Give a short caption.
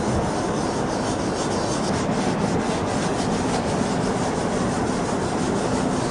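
A cloth rubbing oil across the surface of an oil painting in repeated strokes, oiling out dull patches of the paint.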